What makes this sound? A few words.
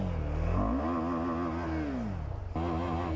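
motorcycle engine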